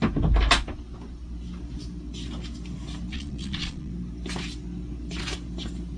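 A dull bump with a sharp knock about half a second in, then light scattered clicks and rustles over a low steady hum.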